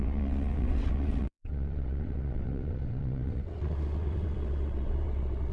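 Low, steady rumble of a car driving on a dirt track, heard from inside the cabin, with a split-second dropout a little under one and a half seconds in.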